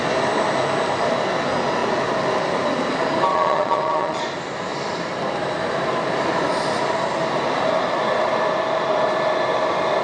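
Steady mechanical running with a constant whine over a dense background noise.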